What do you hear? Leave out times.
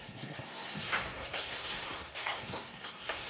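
Aluminium foil wrap crinkling and crackling as it is pulled open and peeled off meat on a rotisserie skewer, with many sharp crackles.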